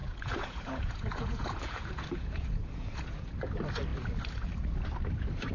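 Wind buffeting the microphone over water lapping against a small boat's hull, with scattered knocks and splashes as a fish is scooped up in a landing net.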